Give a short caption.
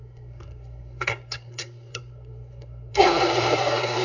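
A few light knocks.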